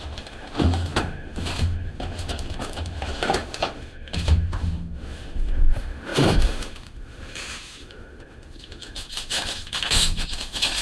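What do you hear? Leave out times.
Cardboard trading-card hobby box being opened and its foil packs handled, with scattered knocks and scrapes.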